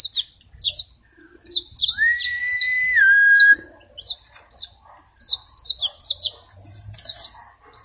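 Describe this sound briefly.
Chicken chicks peeping in quick runs of short, high peeps, with a few lower, longer calls that slide down in pitch.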